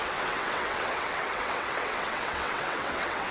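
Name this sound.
applause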